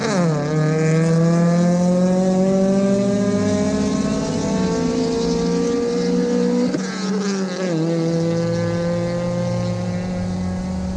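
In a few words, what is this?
race car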